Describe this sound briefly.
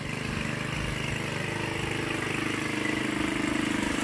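Petrol walk-behind lawn mower engine running steadily while being pushed across grass.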